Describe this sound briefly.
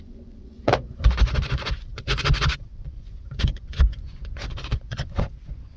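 Screwdriver scraping caked grime out of a greasy vise part, metal on metal.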